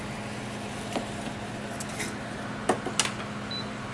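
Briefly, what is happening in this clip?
Steady hum of kitchen equipment.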